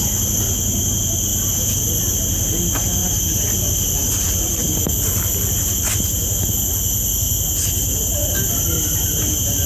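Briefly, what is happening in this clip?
Steady chorus of forest insects, a continuous shrill at several high pitches.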